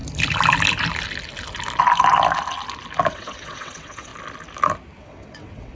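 Hot coffee poured in a stream from a glass coffee-maker carafe into a ceramic mug, loudest over the first three seconds and then quieter. There is a single sharp clink about five seconds in.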